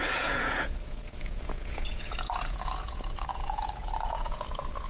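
Beer being poured from a can into a stemmed tasting glass, heard faintly: a soft trickle with small clicks.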